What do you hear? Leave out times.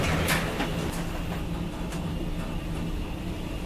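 Lift doors sliding open over a low, steady hum.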